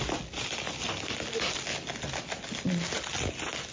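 Plastic and bubble-wrap parcel packaging crinkling and crackling as it is cut open with scissors and handled, in irregular sharp crackles with a few louder snaps.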